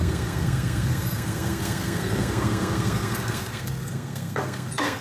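A motor vehicle engine running steadily with a low hum that slowly fades, with two sharp clicks about four and a half seconds in, the second louder.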